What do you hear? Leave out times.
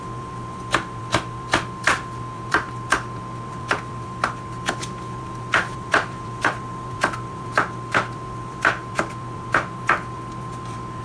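Kitchen knife chopping a carrot into sticks on a plastic cutting board: sharp, irregular knocks of the blade hitting the board.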